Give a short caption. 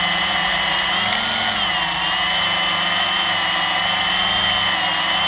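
Blade 350QX quadcopter's electric motors and propellers whirring steadily, heard close from the camera mounted on the drone itself, the pitch shifting slightly now and then as the throttle adjusts.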